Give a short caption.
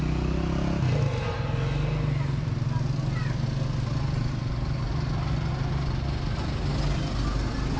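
Outdoor street ambience with background voices and a motor vehicle engine running close by.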